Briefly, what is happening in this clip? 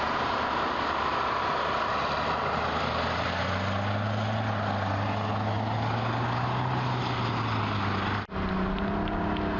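Military vehicle engines running steadily, in three sections separated by abrupt cuts.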